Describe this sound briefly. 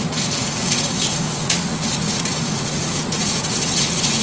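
Stick welding of brass with a copper-alloy electrode at about 50 amps: the arc crackles and sizzles steadily, with scattered sharp pops, while it fills a worn, egg-shaped hole in a brass bearing.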